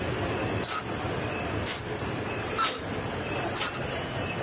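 Plastic-film bag-making machine running: a steady mechanical din with a sharp clack about once a second as the machine cycles.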